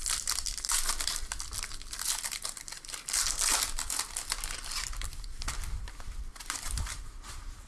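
Foil trading-card pack wrapper being torn open and crinkled by hand, a crackling rustle that comes in several spells.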